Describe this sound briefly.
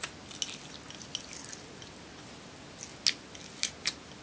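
Clear slime with glitter and sequins being mixed and squeezed by hand, giving off irregular sticky clicks and small pops, a few of them louder.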